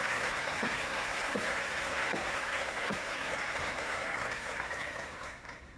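Recital audience applauding, dying away about five seconds in. Under the clapping, six evenly spaced footsteps, about three-quarters of a second apart, cross the stage and stop about three seconds in.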